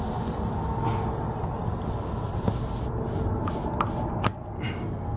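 Flat screwdriver and small tweezers working at a nail stuck in a tyre tread, giving a few sharp metal clicks, the loudest near the end. Under them runs a steady hiss that thins out after about three seconds.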